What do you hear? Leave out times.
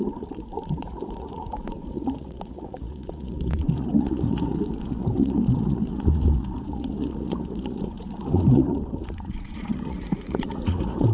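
Muffled underwater sound picked up by a submerged GoPro Hero 7: a low, uneven rumbling and gurgling of water moving around the camera that swells and fades, with a few sharp knocks.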